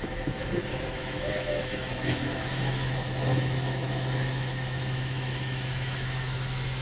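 Fuel dispenser pump running with a steady hum while petrol is pumped through the nozzle into a dirt bike's tank.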